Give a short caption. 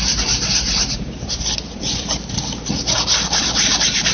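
A distress ink pad being rubbed against the edges of a book page, giving a dry, papery scrubbing in quick repeated strokes. It is the paper's edges being inked to an aged, vintage look.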